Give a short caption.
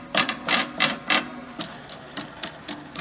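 Blue plastic tension knob being spun along the threaded steel spade bolt of an Atlas AT-250 trap's main spring, with a run of clicks and rattles against the threads.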